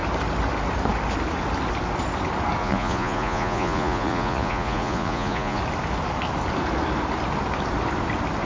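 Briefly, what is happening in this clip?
Steady hiss of wet outdoor background noise, like water dripping and trickling after rain.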